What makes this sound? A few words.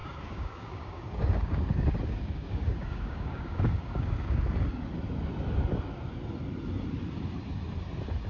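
freight train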